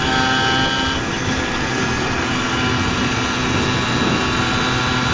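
Simson 50 cc two-stroke moped engines running flat out on the road, with wind rush over the microphone. A second, higher engine note drops out about a second in.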